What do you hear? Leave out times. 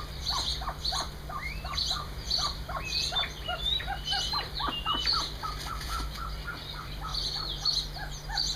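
Golden pheasant hens and chicks calling: a long, steady run of short, rapid peeps and soft clucks in quick series.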